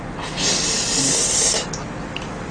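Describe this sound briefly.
A person drawing breath in sharply through the nose: a short sniff.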